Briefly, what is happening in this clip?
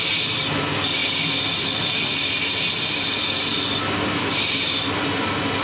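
Metal lathe running under cut: a steady low hum from the machine.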